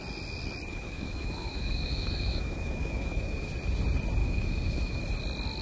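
Blue wildebeest grunting up close, low and rumbling, strongest through the middle of the stretch. Under it an insect keeps up a steady high whine while another buzzes higher in repeated stretches of a second or so.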